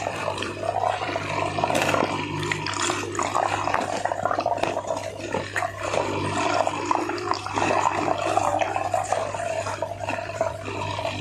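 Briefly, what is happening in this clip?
Close-up chewing and mouth sounds of someone eating fried chicken and rice with his hands, with many small clicks and crackles, over a steady rushing noise and a low hum.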